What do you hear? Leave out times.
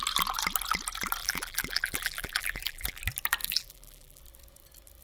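Red wine poured from a bottle into a wine glass.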